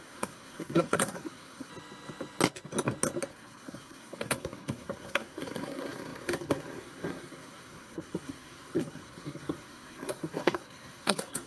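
Steel tubing and hand tools being handled on a wooden workbench: irregular light metal clinks and knocks, in small clusters.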